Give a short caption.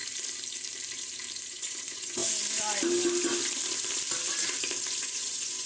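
Whole spices, green chillies and sliced onions sizzling in hot oil in an aluminium pressure cooker. A metal slotted spoon stirs them, scraping and tapping against the pot.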